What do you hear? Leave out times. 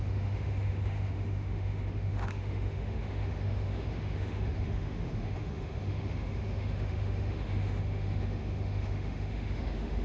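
An engine idling steadily, heard as a low, even hum that holds the same pitch throughout.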